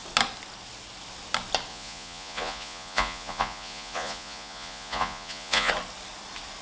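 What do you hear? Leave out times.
Balls of potato dough deep-frying in a pan of hot oil.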